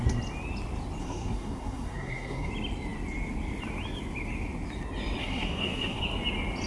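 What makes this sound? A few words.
birds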